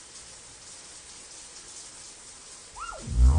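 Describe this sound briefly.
Bathroom sink tap running steadily.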